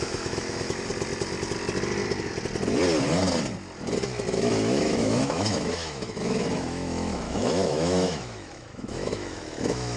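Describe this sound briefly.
Off-road motorcycle engine revved up and down over and over as the bike climbs a loose rocky gully, with a few brief drops where the throttle is shut.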